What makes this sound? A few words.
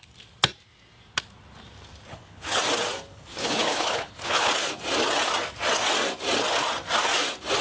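hatchet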